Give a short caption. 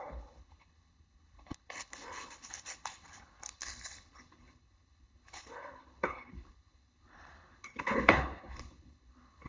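Small knife peeling the skin off a green fruit: runs of short scraping, shaving strokes.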